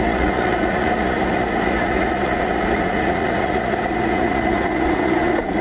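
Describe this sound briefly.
Engine of a Locost Lotus Seven–style club race car heard from the open cockpit, running hard at full throttle on track.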